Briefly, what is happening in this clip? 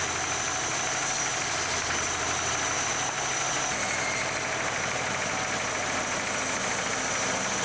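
Firewood band saw running steadily.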